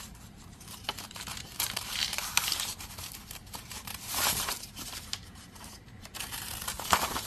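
Long-bladed scissors snipping through a sheet of paper, with the rustle of the sheet being turned and handled between cuts. The sharpest, loudest snips come twice in quick succession near the end.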